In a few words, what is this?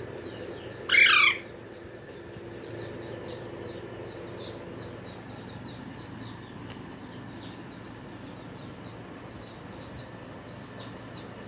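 parakeet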